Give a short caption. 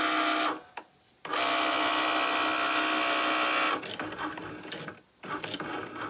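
A Cricut cutting machine's motors whine as they drive a heated Foil Quill across the mat to press foil onto the card.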